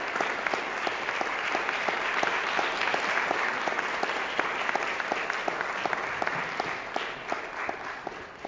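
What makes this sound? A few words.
audience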